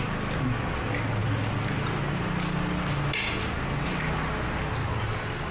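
A metal spoon clinking against a ceramic plate of food: a light click at the start and a sharper clink about three and a half seconds in, over a low steady hum.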